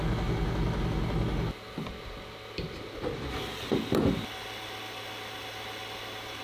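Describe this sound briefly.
A desktop 3D printer running while it prints a TPU part.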